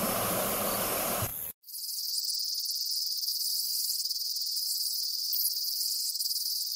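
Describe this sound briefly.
Insect chorus: a steady high-pitched trill.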